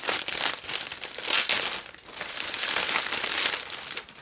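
Paper wrapping rustling and crinkling as a handbag is lifted out of its box and unwrapped: several short swishes, then a longer stretch of continuous rustling about halfway through.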